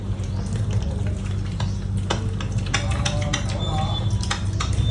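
A pet mini pig chewing and smacking on food scraps from the floor, with a quick run of wet clicks and crunches in the second half, over a steady low hum.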